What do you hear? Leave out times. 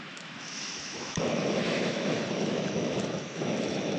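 Camping gas stove being lit for a brew.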